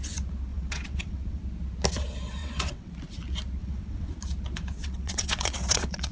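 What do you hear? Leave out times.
Digimon trading cards being handled: clicks and snaps as cards are flicked through and set down on a playmat.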